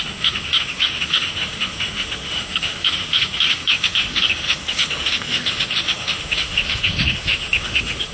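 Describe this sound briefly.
Rice-paddy evening chorus of insects and frogs.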